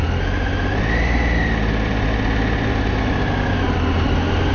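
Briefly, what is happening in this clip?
Triumph Tiger 800 motorcycle's three-cylinder engine running steadily.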